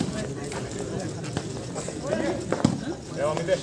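A volleyball being struck by hand during a rally: a handful of sharp slaps, spaced about a second apart, with the loudest near the end. Background crowd chatter runs underneath.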